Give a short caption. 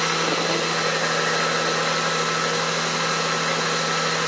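Imarflex Multi-Blender motor running steadily with a steady hum, whipping a liquid raw egg mixture to a foam in its small jar.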